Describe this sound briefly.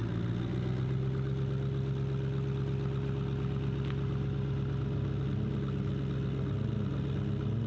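Koenigsegg Regera's twin-turbo V8 running steadily at low speed.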